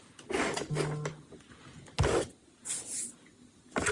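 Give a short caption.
Handling knocks and clunks of a cordless hot glue gun being picked up and set down on a craft cutting mat.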